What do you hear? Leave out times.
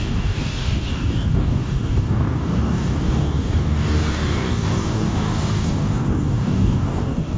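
Motorcycle ride on a rough mountain road: the bike's engine running under a steady rush of wind and road noise.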